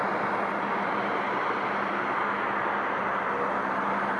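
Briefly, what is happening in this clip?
Distant jet noise from a Boeing KC-135R Stratotanker's four CFM F108 turbofans high overhead.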